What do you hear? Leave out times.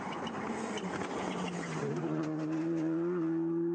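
Skoda Fabia RS Rally2 rally car running hard on a test stage, its engine note rising and falling again and again as the driver accelerates and shifts.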